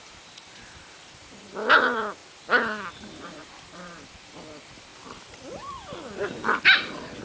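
Seven-week-old Portuguese Water Dog puppies play-fighting, with two loud yelping barks about one and a half and two and a half seconds in, then a run of quieter growls and yips that grows louder again near the end.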